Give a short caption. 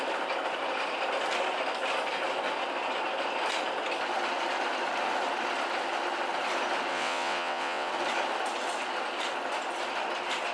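Large wooden warping reel turning as yarn is wound onto it from a rack of spinning bobbins: a steady rattle with scattered sharper clicks.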